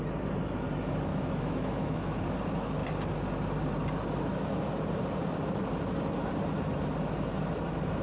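JCB 3DX backhoe loader's diesel engine running steadily.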